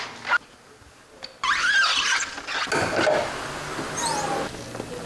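Handling noises at a car's front end: squeaky rubbing, then sharp clicks and a clunk about three seconds in as the hood is unlatched and raised, with a faint squeak near the end.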